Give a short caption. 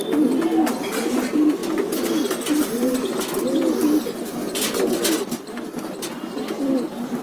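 A flock of domestic pigeons cooing, many low, rolling calls overlapping without a break.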